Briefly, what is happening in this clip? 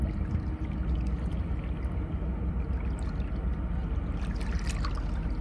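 Small waves lapping and splashing irregularly at the waterline over a steady low rumble.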